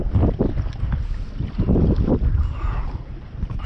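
Wind buffeting an outdoor camera microphone: a loud low rumble that surges in gusts.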